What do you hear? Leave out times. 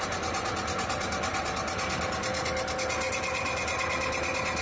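CNC metal-spinning lathe running, spinning a sheet-metal pot blank on its mandrel with the forming roller beside it: steady machine noise with several steady whining tones.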